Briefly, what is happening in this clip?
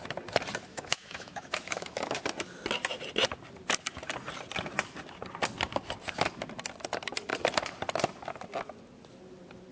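Rapid, irregular clicking and clatter of small hard parts being handled.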